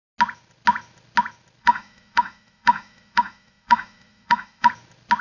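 Liquid dripping steadily, one drop about every half second, each a short plop with a brief ringing note.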